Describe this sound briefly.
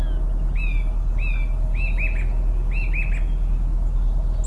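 A narrowboat's engine runs steadily with a low, even drone.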